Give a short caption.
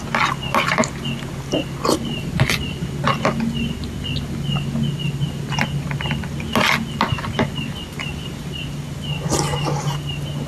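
A metal spoon clinking and scraping on a plastic plate in irregular, sharp knocks while scooping rice soaked in coconut milk, with close-miked eating sounds.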